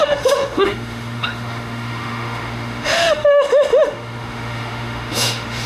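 People laughing in short bursts, once near the start and again around three seconds in, with a brief breathy burst near the end, over a steady low hum.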